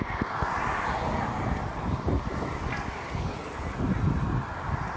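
Wind buffeting the microphone of a rider on a moving bicycle, over steady road traffic noise that swells about half a second in.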